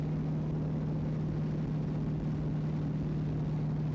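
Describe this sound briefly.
Turbocharged LS V8 in a Diamond T truck cruising at a steady 2300 rpm in fourth gear at highway speed. It is a loud, even engine drone heard inside the cab, over road and wind noise.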